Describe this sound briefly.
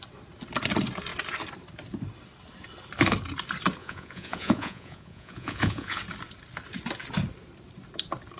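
Gloved hands squeezing and kneading thick wet paste of crumbled Comet cleanser and Pine-Sol, making a dense run of small, irregular wet crackles and squishing clicks.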